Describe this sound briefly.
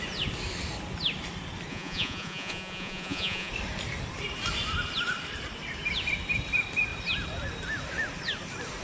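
Birds calling from roadside trees.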